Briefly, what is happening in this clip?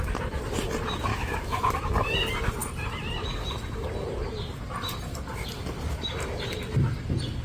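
Dogs playing and wrestling on dirt: panting and scuffling.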